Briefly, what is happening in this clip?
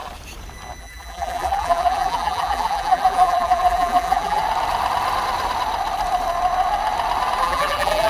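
Onboard sound of a Traxxas Stampede 4x4 RC car.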